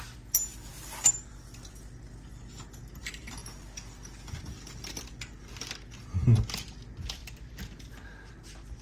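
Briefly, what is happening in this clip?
Small mosaic tiles on a mesh-backed herringbone sheet clicking and clinking against each other as the sheet is handled and pressed into thinset.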